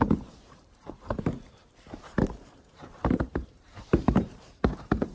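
Footsteps on the snow-dusted wooden planks of a suspension bridge: a string of dull thuds at a steady walking pace.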